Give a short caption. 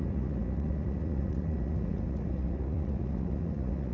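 Airbus A320-family jet's turbofan engines at takeoff thrust, heard from inside the cabin beside the wing: a loud, steady roar with a deep rumble underneath and a faint high whine held on one pitch.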